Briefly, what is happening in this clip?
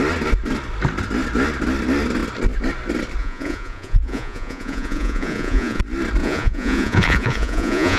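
2013 KTM 300 X-CW's single-cylinder two-stroke engine revving up and down through the gears on a rough trail, with the bike clattering over bumps and wind buffeting the microphone.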